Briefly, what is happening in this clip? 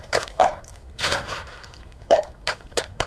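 Crusty snow being scooped with a metal cup and pot: irregular crunches and scrapes, with a few short metallic clinks.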